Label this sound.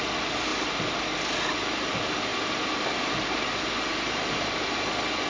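wood lathe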